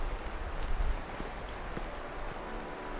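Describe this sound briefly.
Insects chirring steadily in a continuous high-pitched drone, the sound of crickets or grasshoppers in a summer meadow.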